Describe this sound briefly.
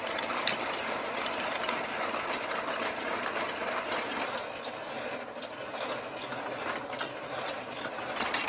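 3D-printed plastic marble machine running: steel balls clattering and clicking along plastic tracks and a stepped lift, with its plastic gears and chain drive turning.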